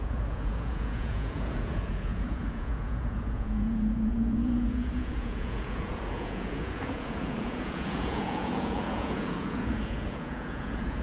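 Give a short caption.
City street traffic: cars passing on a wide boulevard.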